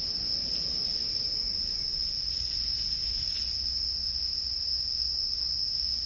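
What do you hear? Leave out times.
Insects droning in a steady, unbroken high-pitched chorus, with a low rumble underneath.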